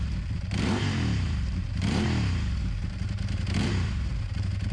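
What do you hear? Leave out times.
Ducati 748's 90-degree V-twin idling through twin M4 mufflers on its first runs after a full rebuild.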